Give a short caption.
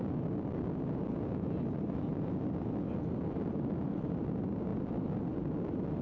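Steady loud cabin noise of an Airbus A330-300 on its takeoff roll, heard from a window seat: the twin turbofan engines at takeoff thrust mixed with the rumble of the wheels on the runway.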